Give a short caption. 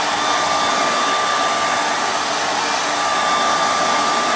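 Hand-held hair dryer blowing steadily, with a thin whine over the rush of air.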